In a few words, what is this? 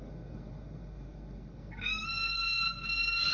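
peregrine falcon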